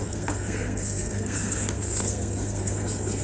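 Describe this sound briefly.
A paperback book being handled and opened: soft paper rustles and light taps of fingers and pages, over a steady low hum.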